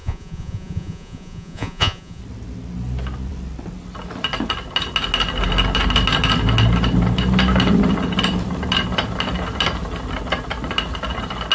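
Wooden spinning wheel turning as merino wool is spun: from about four seconds in, a quick run of mechanical clicks and a thin high whine from the wheel and flyer, over a low hum.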